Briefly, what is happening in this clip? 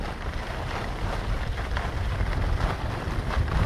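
Wind buffeting a GoPro's microphone during a downhill ski run, with skis hissing and scraping over packed groomed snow.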